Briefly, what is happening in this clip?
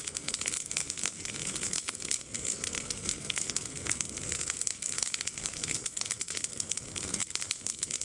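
Bonfire of freshly pruned olive branches, the green leaves and twigs crackling and popping in a dense, steady stream of small snaps.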